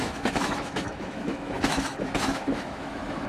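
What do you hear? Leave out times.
Class 628 diesel multiple unit rolling slowly past, its wheels clacking unevenly over rail joints and points, over a low steady rumble from the train.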